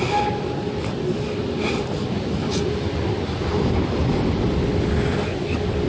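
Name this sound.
footsteps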